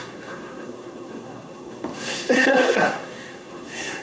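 A short burst of laughter about two and a half seconds in, lasting about half a second, over a steady low hum.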